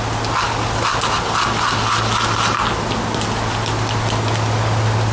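Small plastic tub of dry spice rub shaken over a piece of raw pork: about eight quick rattling shakes in the first half, then a few faint ticks as it settles. A faint steady low hum runs underneath.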